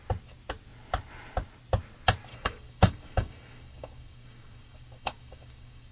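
A clear acrylic stamp block tapped repeatedly onto a foam ink pad in its plastic case, inking the stamp: about nine sharp taps at roughly three a second, then one more a couple of seconds later.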